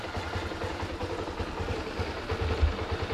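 A small engine running steadily, with a rapid low chugging and a steady hum.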